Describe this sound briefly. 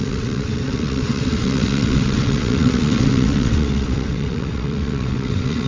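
A train running past, a steady loud rumble of wheels on rail.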